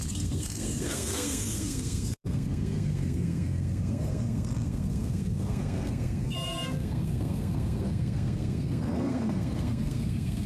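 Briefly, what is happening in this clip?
Many motorcycles passing slowly in a dense column, their engines running together in a steady loud din.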